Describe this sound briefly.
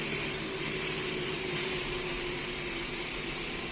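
Steady hum inside a moving car's cabin, with road noise and a fan-like drone. The car's engine is idling while the car is towed at about 40 km/h.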